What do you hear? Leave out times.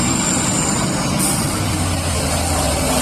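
Large mining haul truck's diesel engine running as the truck drives past, a deep steady drone.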